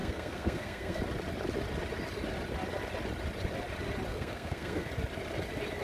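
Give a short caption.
Forklift engines running steadily in a training yard.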